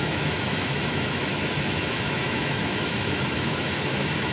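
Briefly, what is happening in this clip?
Steady whooshing drone with a faint hum, kitchen noise from a stove as fish curry simmers in a nonstick pan.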